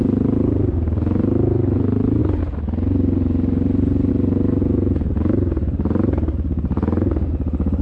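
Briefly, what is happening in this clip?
Dirt bike engine running and revving up and down again and again as it rides.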